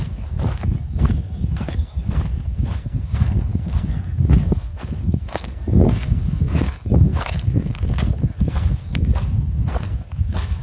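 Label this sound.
footsteps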